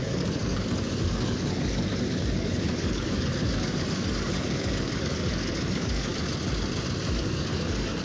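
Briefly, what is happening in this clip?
Combine harvester cutting standing wheat: a loud, steady machine din of engine and header with a regular low throb.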